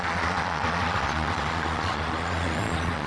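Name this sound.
car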